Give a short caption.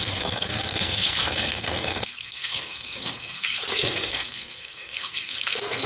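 Kitchen tap running into a bowl of rice as it is rinsed, water splashing in the bowl.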